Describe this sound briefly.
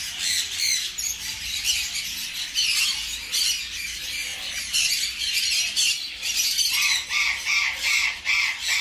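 Black-capped lories squawking and chattering without pause in shrill, rapid calls, ending in a fast run of evenly repeated screeches.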